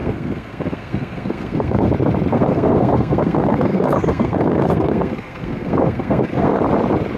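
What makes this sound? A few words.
heavy machinery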